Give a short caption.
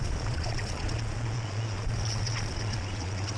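Flowing stream water, a steady even rush, with a constant low hum underneath and faint scattered ticks.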